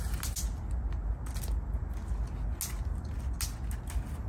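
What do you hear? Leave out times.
Thin dry twigs snapping.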